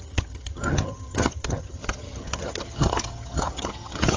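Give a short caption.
Pork skin grilling on a round grill pan, popping and crackling in irregular sharp snaps.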